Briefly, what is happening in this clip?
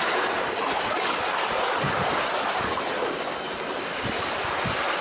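Steady rushing seaside ambience of lapping water.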